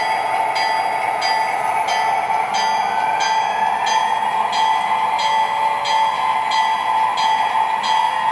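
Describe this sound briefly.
MTH Premier O-gauge CSX SD40-2 model diesel locomotive running along the track, its Proto-Sound 2.0 speaker playing a steady diesel engine sound.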